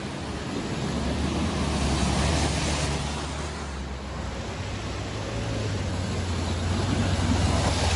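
Rushing river water pouring over rocks, with the low, steady engine of a Mahindra Thar 4x4 driving through it. The engine and splashing grow louder near the end as the vehicle ploughs through the water close by.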